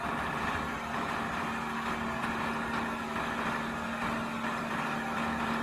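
Renault 8x4 dump truck's diesel engine running steadily while the tipper body is raised, with a steady hum held at one pitch over the engine sound.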